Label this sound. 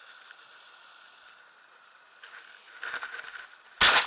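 shotgun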